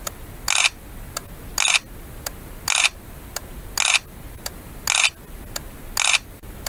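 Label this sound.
camera shutter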